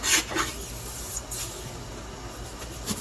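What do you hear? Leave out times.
Chef's knife knocking on a wooden cutting board.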